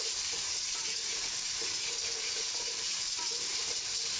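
Hot oil sizzling steadily as fried onions, ginger-garlic paste and green chillies are stirred in a large metal pot with a wooden spoon.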